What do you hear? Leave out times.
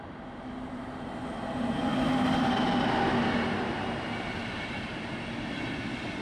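Deutsche Bahn Intercity train passing close by.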